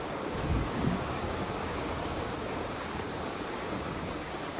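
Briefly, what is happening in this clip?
Heavy rain falling steadily in a thunderstorm.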